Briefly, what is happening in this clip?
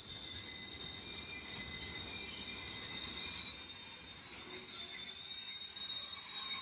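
Intermodal freight train's container wagons rolling past with a steady, high-pitched squeal from the wheels on the rails, over a low rumble.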